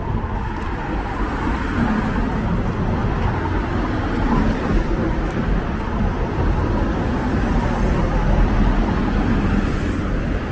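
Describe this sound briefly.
Road traffic.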